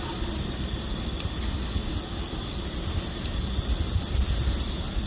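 Outdoor ambience: an irregular low rumble under a steady high-pitched hiss, with no distinct events.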